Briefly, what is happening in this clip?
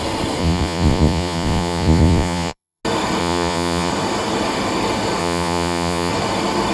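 Feed extruder for pet and fish food running steadily: a constant machine hum with a high steady whine from its electric motors and screw.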